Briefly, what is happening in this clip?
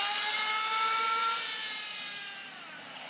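Two-stroke nitro glow engine of a Kyosho MFR radio-controlled monster truck, still being broken in on its fifth tank, revving up and down as the truck is driven.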